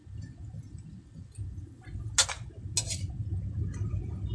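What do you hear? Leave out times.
Metal spatula clinking and scraping against an aluminium wok as chicken pieces are stirred, in scattered sharp clicks.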